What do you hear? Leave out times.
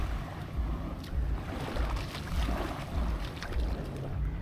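Small waves lapping and washing up onto a sandy shore, with a few louder surges as bigger washes break. A low steady hum runs underneath.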